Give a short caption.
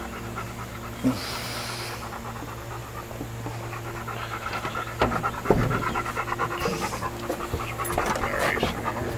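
Yellow Labrador retriever panting quickly and evenly close by, over a steady low hum.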